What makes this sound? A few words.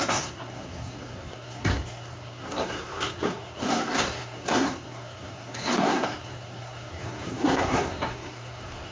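dishes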